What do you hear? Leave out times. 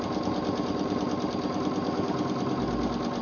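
Domestic sewing machine running steadily at high speed, the needle stitching rapidly through a quilt sandwich during free-motion quilting.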